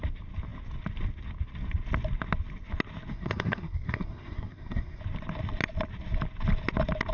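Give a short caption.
Mountain bike rolling down a rough grass and dirt trail: tyre and low rumble over the ground, with the chain and frame rattling in frequent irregular clicks and knocks over bumps.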